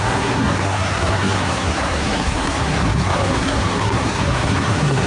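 Rain falling steadily onto a flooded street.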